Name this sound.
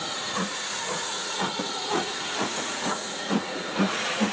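steam locomotive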